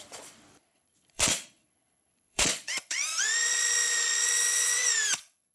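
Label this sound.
cordless drill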